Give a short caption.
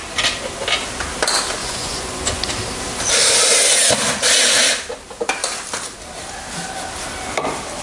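Cordless drill driving bolts to fasten the seat to a metal-framed dining chair, in several short runs that rise and fall in pitch, with clicks and knocks from handling the chair parts between them.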